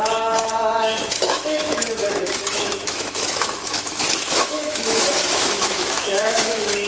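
A voice holds a sung note for about a second and a half near the start. People then talk and hum over a busy crackle of clicks and rustling from paper bags being handled.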